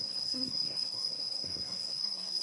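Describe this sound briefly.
Bernina Express train of the Rhaetian Railway running on a tight curve, its wheels squealing against the rails in a steady high screech over the rumble of the carriages, heard from inside a carriage.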